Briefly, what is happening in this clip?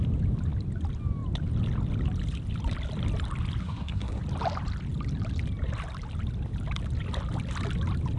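Lake water lapping on a rocky shore over a steady low rumble, with splashing and gurgling as a bottle is dipped and filled at the water's edge.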